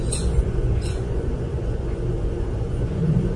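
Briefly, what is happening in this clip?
Close-miked eating of jjajangmyeon: metal chopsticks and a spoon clinking sharply against a ceramic bowl several times, spread through, with softer chewing and slurping of noodles between the clinks.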